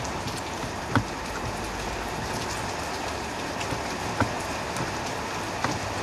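A few sharp clicks and taps from hands working at the blower motor resistor and its wiring connector behind the glove box, over a steady hiss. The loudest click comes about a second in.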